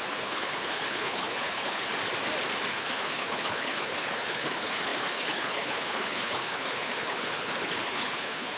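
Shallow jungle river rushing over rocks in white-water rapids, a steady noise of flowing water that begins to fade out near the end.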